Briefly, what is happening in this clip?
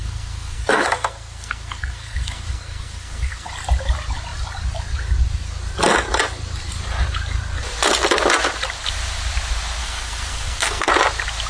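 Water sloshing and splashing in a steel pot as crab pieces are washed by hand. Four or five short, louder splashes stand out over a steady low rumble.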